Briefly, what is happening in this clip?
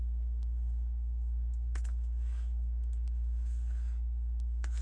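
Clothespins clicking and clattering as they are worked loose from hot-glued deco mesh and dropped onto the table, with rustling of the mesh, over a steady low hum.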